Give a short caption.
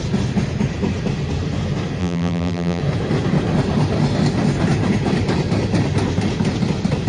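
Freight train cars rolling past close by: a steady rumble of steel wheels on rail with rapid clickety-clack.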